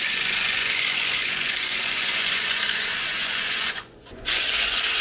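Power drill with a long 12-inch masonry bit boring into a brick wall, running steadily. It stops for about half a second near the end and starts again.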